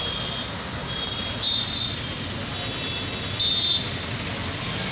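Busy city traffic: a steady engine rumble and road noise, with several short, shrill high tones over it, the loudest about one and a half and three and a half seconds in.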